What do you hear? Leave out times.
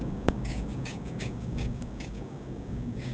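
Dermaplaning razor blade scraping fine hair off facial skin in many short, quick strokes, a faint crisp scratching.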